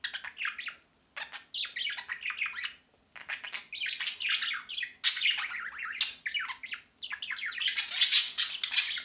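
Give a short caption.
Budgerigars chattering: a busy, almost continuous warble of chirps, squawks and sharp clicks, broken by a few short pauses.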